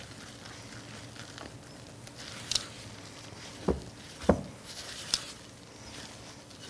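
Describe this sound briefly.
Silicone spatula stirring a wet, shaggy quick-bread dough in a glass mixing bowl: soft scraping and squelching.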